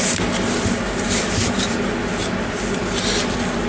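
Gloved hands handling and seating wires and parts in a cordless drill's plastic housing: two small clicks in the first half second, then light rubbing and rustling.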